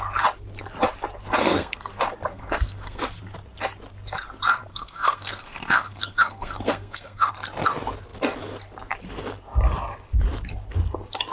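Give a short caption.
Frozen ice dusted with matcha powder being bitten and chewed: a dense, irregular run of crisp crunches, with two eaters' crunching layered together.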